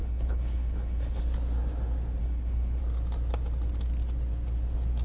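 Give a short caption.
Small laser-cut wooden parts and a plastic glue bottle handled at a workbench: light scattered clicks and taps, with three sharper clicks spread through, over a steady low hum.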